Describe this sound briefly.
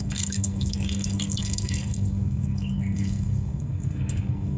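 Dye liquid splashing and dripping in a stainless steel pot as a hand stirs in it and lifts out a wet fabric bundle, with drops falling back into the pot.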